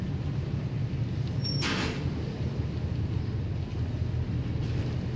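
Steady low drone of the ferry's engines, heard on board while the ferry is under way, with a brief hiss about one and a half seconds in.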